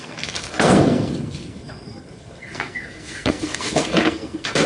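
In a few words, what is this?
knock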